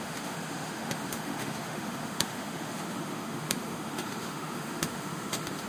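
Footsteps on a concrete sidewalk from a person walking in a KAFO leg brace without a shoe lift: faint, sharp taps at irregular spacing, roughly a second apart, over a steady outdoor hiss.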